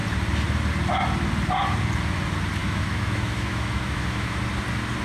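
Two short dog barks, about a second in and again just over half a second later, over a steady low hum.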